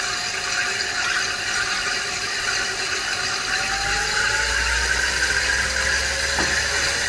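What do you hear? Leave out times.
TM4 electric drive motor spinning up under throttle through its reduction gearbox, a whine of several tones that rises in pitch and grows steadily louder, levels off.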